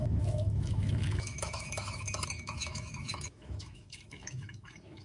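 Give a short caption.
Iced coffee being made in enamel mugs.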